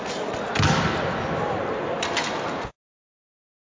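Echoing indoor-arena noise of background chatter, with one loud thud about a second in and a few sharp clicks later. The sound then cuts off abruptly to dead silence near the end.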